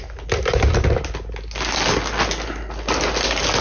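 Clear plastic bag around a crash cymbal crinkling and rustling in gloved hands as the stapled packaging is worked at, in irregular crackly bursts, with a dull knock about a second in.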